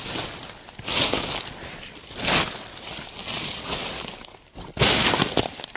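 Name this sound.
footsteps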